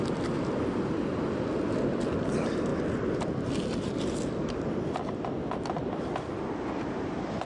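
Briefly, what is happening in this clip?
Steady rushing noise of beach surf and wind.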